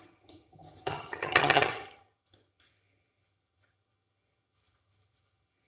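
Ground spices tipped from a saucer into a plastic blender chopper bowl of garlic cloves: the saucer scrapes and clatters against the bowl's rim for about two seconds, then only a few faint ticks as more spice is shaken in.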